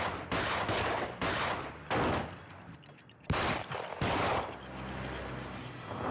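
Gunfire: about seven single shots in uneven succession, a half-second to over a second apart. It is followed in the last couple of seconds by a car's engine as a car approaches.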